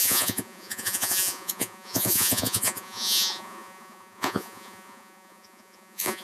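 Computer keyboard and mouse clicking in quick clusters of key taps, with a short soft hiss a little past halfway and a pause of about a second and a half before the clicking resumes near the end.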